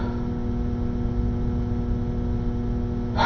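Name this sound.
breathing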